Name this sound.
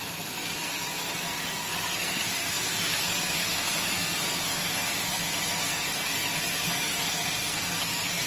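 band sawmill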